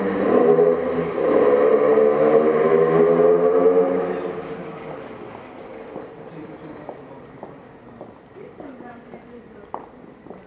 San Michele Church, Pavia, Italy - 02 - October, Sunday 8PM, dusk, 18C, small groups of people passing by
Same day as before, some hours later. Comfortable evening and nice climate to walk around. Few people passing by, some stopping and admiring the monument.
October 2012